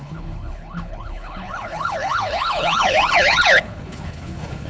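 Police car siren in a fast yelp, its pitch rising and falling several times a second, growing louder, then cut off suddenly near four seconds in, over a low rumble.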